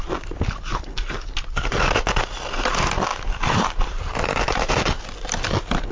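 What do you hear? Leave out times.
Close-miked biting and chewing of a block of frozen pink ice cake: dense, crackling crunches of ice breaking between the teeth.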